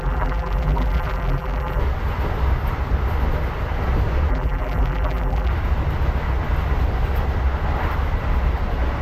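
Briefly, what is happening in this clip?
Inside a local passenger train coach running at speed, about 95 km/h: a steady rumble of wheels on the rails with running noise coming in through the open windows.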